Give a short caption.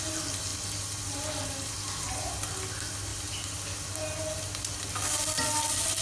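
Minced garlic and shallots sizzling in pork fat in a stainless steel pot.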